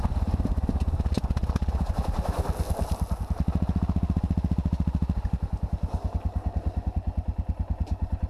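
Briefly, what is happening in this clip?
Single-cylinder dual-sport motorcycle engine running steadily under load on a loose, stony track, with scattered clicks of gravel.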